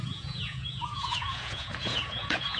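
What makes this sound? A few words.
chicken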